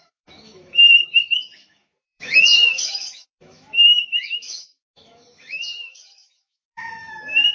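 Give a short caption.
Sooty-headed bulbul (kutilang) singing.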